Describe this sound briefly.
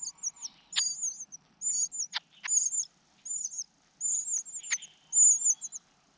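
Cuckoo chick begging for food.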